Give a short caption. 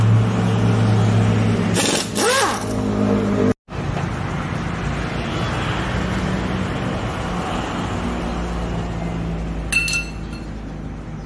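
Hand tools clinking a few times against the metal of an engine and gearbox being worked on, over a steady low machine hum.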